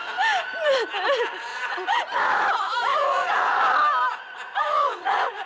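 Hysterical female laughter and shrieking in short, rising-and-falling bursts, with two harsher, rasping cries about two and three and a half seconds in.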